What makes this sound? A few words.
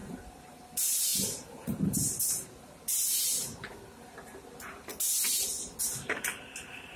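moulding machine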